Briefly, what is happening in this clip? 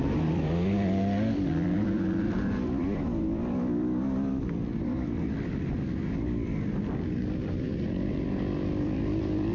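Motocross bike engine heard from an onboard camera, revving up and down over and over as the rider accelerates, shifts and backs off through the corners.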